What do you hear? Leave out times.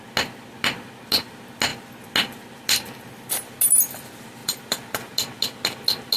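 Antler billet striking the edge of a stone biface being knapped into a Clovis point.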